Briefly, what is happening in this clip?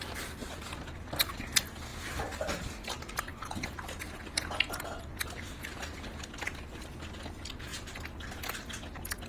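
People eating ice cream bars on sticks: scattered short, wet mouth clicks and bites as they lick and bite into the bars.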